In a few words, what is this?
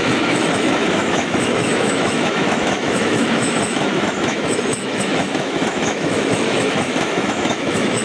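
steam train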